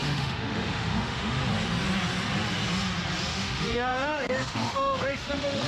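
Small youth dirt bike engine running as the bike rides past close by, a steady wavering drone that gives way to a voice about four seconds in.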